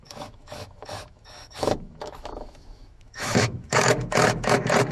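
Cordless drill/driver driving long screws with fender washers through a washdown pump's base into a plastic box floor, run in short trigger bursts. A few light strokes come first, then from about halfway a quick run of about six loud bursts as the screws are driven home.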